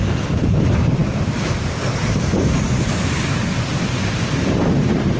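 Strong gusting wind buffeting the microphone in typhoon weather, with the jet engines of a Boeing 737-800 landing on a wet runway faintly whining underneath, rising and falling midway through.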